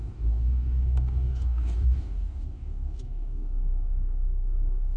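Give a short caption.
Jeep Gladiator driving, a steady low rumble.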